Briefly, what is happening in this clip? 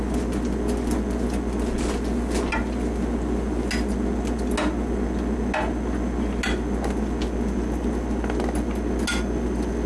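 A metal spoon clinking against a saucepan and a glass baking dish as tomato sauce is spooned over layered eggplant slices, in scattered, irregular sharp taps over a steady low hum.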